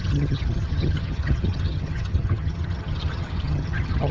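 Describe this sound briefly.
Eating a cooked lobster tail, with irregular short clicks of chewing and cracking shell, over a steady rumble of sea wind on the microphone.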